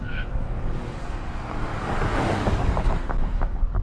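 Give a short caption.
Ford F-150's 2.7 L twin-turbo EcoBoost V6 revving hard under full throttle.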